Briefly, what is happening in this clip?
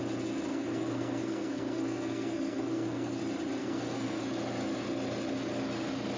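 Motor of a Clausing 5914 lathe converted to CNC running a test program, giving a loud, steady hum that stays unchanged throughout.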